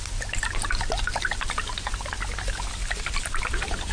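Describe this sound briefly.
Fingernails tapping and scratching on a glass Ferragamo Signorina perfume bottle held close to the microphone.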